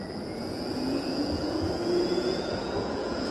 Sound effects > Vehicles
Tram arrival and departure sequences including door chimes and wheel squeal. Wet city acoustics with light rain and passing cars. Recorded at Sammonaukio (19:00-20:00) using iPhone 15 Pro onboard mics. No post-processing applied.
Tram, urban